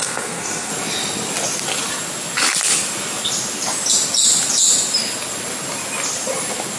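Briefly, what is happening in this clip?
Tropical rainforest ambience: a steady high-pitched insect drone.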